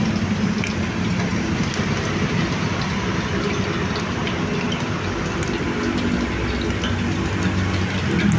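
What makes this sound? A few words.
wood fire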